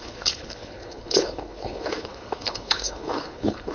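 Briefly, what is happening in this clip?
A person chewing and eating boiled yam with Benin owo stew, with many irregular sharp mouth smacks and clicks.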